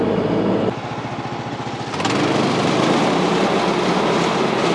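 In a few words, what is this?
sawmill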